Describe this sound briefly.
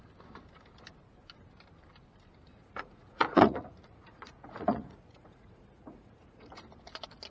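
Irregular bumps, clunks and rustles of fish and gear being handled on the deck of a small boat, in a few bunched flurries with single knocks between.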